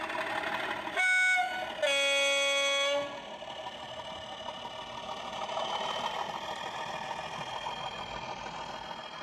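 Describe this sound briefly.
Soundtraxx Econami DCC sound decoder in a Bachmann Class 37 model playing Class 37 diesel sounds through the model's small speaker: the engine ticks over and swells up several times as the locomotive pulls away.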